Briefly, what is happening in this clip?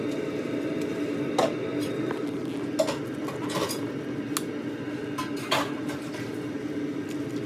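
A spatula stirring a thick, pasty cornstarch-and-coconut-milk pudding in a pot, with scattered clicks and knocks as it strikes the pot, over a steady low hum.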